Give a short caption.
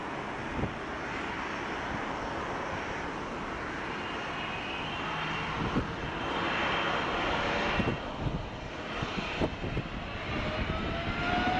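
Boeing 777-300ER's GE90-115B turbofans spooling up to takeoff power.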